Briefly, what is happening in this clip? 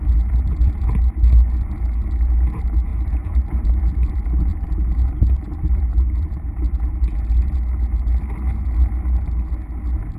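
Mountain bike ridden along a dirt forest singletrack, heard from a camera mounted on the bike or rider: a steady, heavy wind rumble on the microphone, with tyre noise on dirt and leaves and small knocks and rattles from the bike over bumps.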